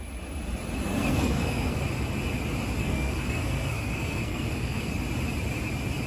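N700-series Shinkansen bullet train passing through a station at high speed without stopping: a loud rush of air and wheel noise that swells over the first second or so, then holds steady as the long train streams past.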